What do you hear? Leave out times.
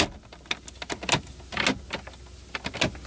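Irregular sharp plastic clicks and taps as stiff plastic cards are slid and pulled against the center console's cup-holder trim, a dozen or so, a few of them louder.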